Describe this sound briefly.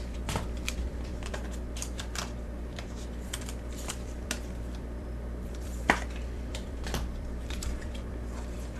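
Trading cards being handled and slid into rigid plastic toploaders: scattered light plastic clicks and taps with soft sliding, and a handful of sharper clicks.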